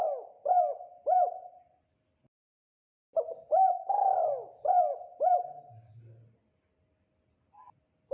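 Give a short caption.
Spotted dove cooing in four phrases.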